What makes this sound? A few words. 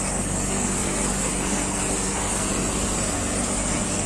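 thresher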